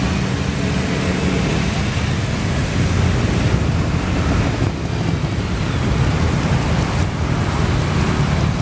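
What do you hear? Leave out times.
A steady stream of motorcycles riding past, a mix of V-twin cruisers and sport bikes, their engines blending into one continuous, even run of engine noise.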